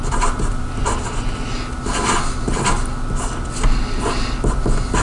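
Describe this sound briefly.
Marker pen writing on paper: short, irregular scratching strokes as letters and circles are drawn, over a faint steady hum.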